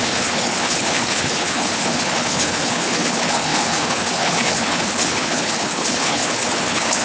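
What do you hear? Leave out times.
Steady rain falling on wet pavement and puddles, with scattered sharp ticks of drops striking close by.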